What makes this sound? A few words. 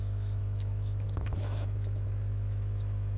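electrical hum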